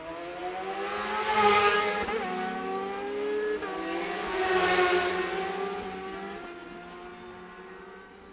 bob smith spring cup ... `600cc heat 2 race ... dpa 4060s to MixPre3 ...
Scarborough, UK